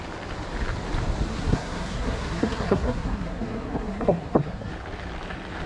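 Wind rushing and buffeting on the camera microphone of a rider on an SE Racing OM Duro bike rolling along a dirt path, with tyre noise from the dirt underneath. A cluster of short knocks and rattles comes in the middle, about two and a half to four and a half seconds in.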